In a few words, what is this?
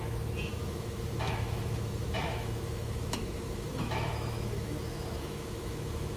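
metal knocks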